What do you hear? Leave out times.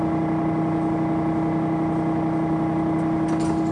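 Monarch 16" x 30" geared-head engine lathe running, its headstock gearing giving a steady hum.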